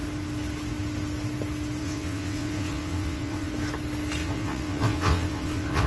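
Wooden spatula stirring thick spinach puree in a pan on the stove, giving scattered soft clicks and wet pops that grow more frequent about four and a half seconds in, over a steady low hum.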